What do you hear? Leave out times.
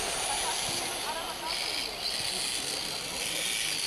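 Electric 1/10-scale RC touring cars running laps: a high-pitched whine from the motors and drivetrains that swells and fades as the cars pass, several times.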